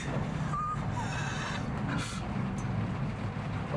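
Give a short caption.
Storm noise aboard a ship heading into heavy seas.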